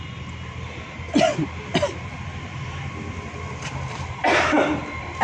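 A person coughing in short bursts: twice about one and a half seconds in, then a longer double cough and one more near the end, over a steady low rumble.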